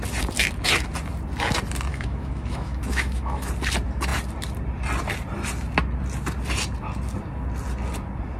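Feet scuffing and stepping on stone patio pavers and a long staff swishing, in short irregular strokes, over a steady low rumble.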